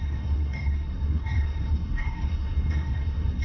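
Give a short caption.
CSX freight train's diesel locomotives approaching, their low engine rumble growing steadily louder.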